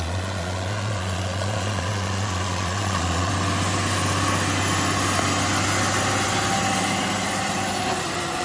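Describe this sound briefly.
Case IH Magnum 7240 Pro tractor's six-cylinder diesel engine running steadily under load, pulling a power-harrow seed drill.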